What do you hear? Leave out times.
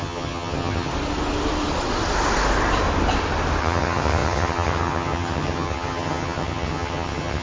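Road traffic on a busy city street.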